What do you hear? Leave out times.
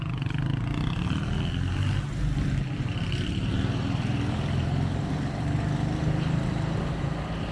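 Motorcycle engine running steadily while riding through the streets, heard from on board with road and wind noise.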